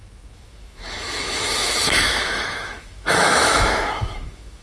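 A man breathing heavily: a long breath that swells for about two seconds, with a sharp click partway through, then a louder sigh that dies away.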